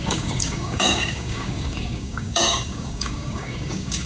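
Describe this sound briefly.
Metal knife and fork scraping and clinking against a plate while cutting and gathering food, with scattered sharp clinks.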